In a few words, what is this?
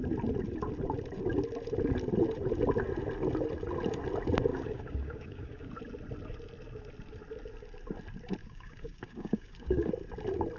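water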